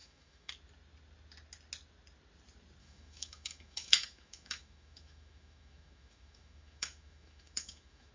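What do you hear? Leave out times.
Plastic toy parts clicking and snapping at irregular intervals as a Transformers figure is handled and its joints and pieces are moved. A few clicks are sharp and loud.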